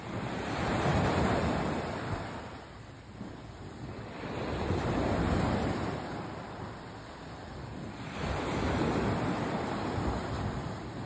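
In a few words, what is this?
ocean waves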